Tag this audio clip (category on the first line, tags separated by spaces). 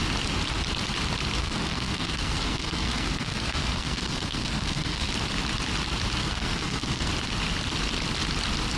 Soundscapes > Nature
alice-holt-forest Dendrophone modified-soundscape